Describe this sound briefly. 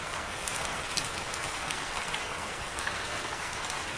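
Heavy rain falling: a steady hiss of rain with scattered sharp drop splats.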